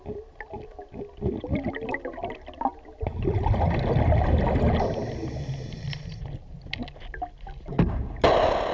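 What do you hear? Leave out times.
A diver breathing underwater through a demand regulator.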